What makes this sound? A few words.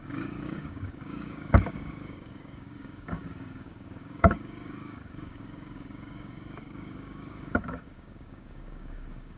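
dirt bike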